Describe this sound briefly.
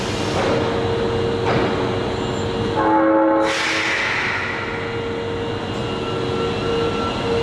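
Osaka Metro Chuo Line subway train pulling out of the platform.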